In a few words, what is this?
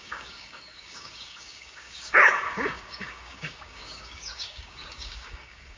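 dog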